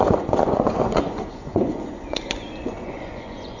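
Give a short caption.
Footsteps scuffing over a gritty concrete floor in an empty brick room.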